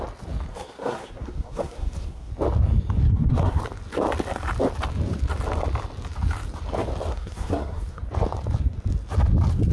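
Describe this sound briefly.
Irregular footsteps on gravelly dirt: a Senepol bull's hooves and the steps of a person walking close behind it.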